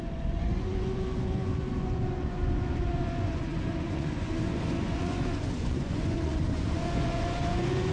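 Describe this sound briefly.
Amphibious off-road vehicle's engine running hard, its pitch wavering up and down.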